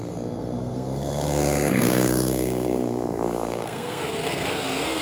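Small racing kart engines running laps on a dirt track. The engine note climbs under throttle, drops sharply as one passes about two seconds in, and then rises and falls repeatedly through the turns.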